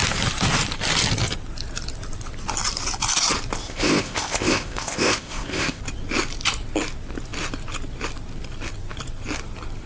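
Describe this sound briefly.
Close-miked crinkling of a crisp packet and crunching of crisps.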